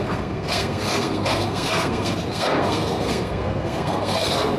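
Shipyard work noise: irregular rasping, scraping strokes, about two or three a second, over a steady low hum.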